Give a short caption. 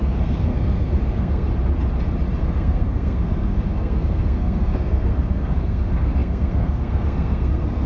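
Freight train of loaded tank cars rolling slowly past, a steady low rumble of wheels on rail heard from inside a car.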